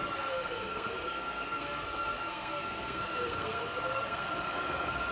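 FDM 3D printer printing, its stepper motors whirring in a pitch that rises and falls in repeated arcs, over a steady hiss and a constant high whine.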